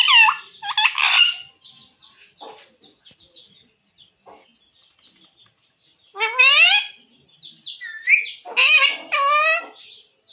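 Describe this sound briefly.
A pet ring-necked parakeet calling in short, squawky bursts whose pitch bends up and down.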